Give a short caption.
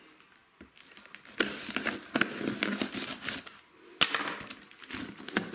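A knife slicing through the packing tape on a cardboard box, with scraping and rustling and sharp knocks of the cardboard as the box is handled.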